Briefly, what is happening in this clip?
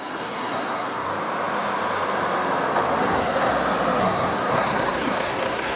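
Ford hatchback's engine changing pitch as it pulls away and drives along a street.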